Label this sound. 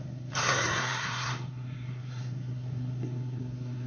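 power tool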